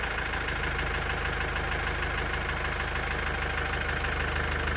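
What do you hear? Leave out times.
Remote-control toy excavator working with a steady engine-like hum.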